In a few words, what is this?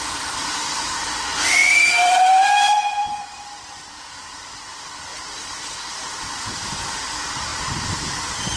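steam locomotive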